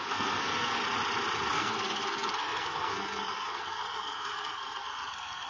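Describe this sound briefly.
Diesel farm tractor engines running under load while pushing and levelling sand.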